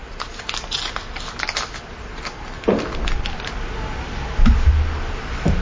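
Paper tulip cupcake liner crinkling and tearing as it is peeled off a baked muffin, a dense run of crackles with a few dull bumps from handling in the second half.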